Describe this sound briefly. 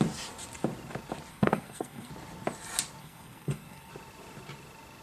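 Scattered light clicks and taps from handling test leads and alligator clips on a bench.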